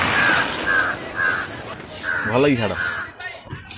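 A bird, likely a crow, calling in a quick run of short repeated notes, two or three a second, which stops about three seconds in; a voice speaks briefly near the end.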